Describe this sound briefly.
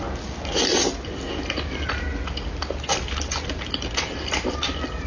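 Close-up slurping and chewing of saucy noodles.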